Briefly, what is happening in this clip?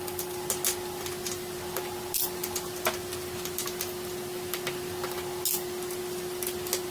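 Small Phillips screwdriver and tiny screws clicking against the LG G3's plastic rear housing as the screws are backed out.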